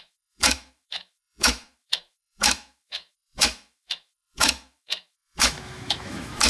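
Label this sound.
clock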